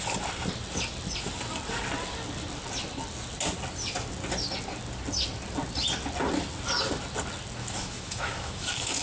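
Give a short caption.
Scattered clicks, knocks and light rattles from hand work under the rear of a van.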